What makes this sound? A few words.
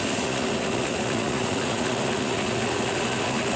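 diesel locomotive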